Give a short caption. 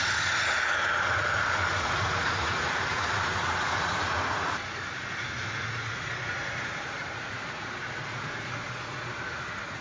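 OO gauge model GWR 5700 class pannier tank locomotive running along the track with its coaches: a steady mechanical running noise from the motor and wheels on the rails.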